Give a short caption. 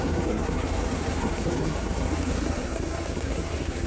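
Tractor diesel engine running steadily.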